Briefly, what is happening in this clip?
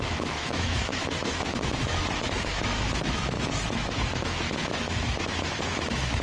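Aerial fireworks bursting in a rapid barrage: many overlapping bangs and pops in quick succession with no let-up.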